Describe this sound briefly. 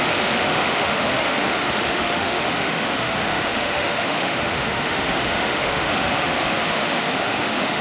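Fall River's waterfall rushing over stepped rock ledges.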